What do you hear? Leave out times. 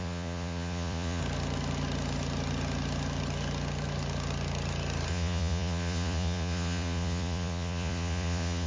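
An old Vermeer stump grinder's engine running steadily and loudly.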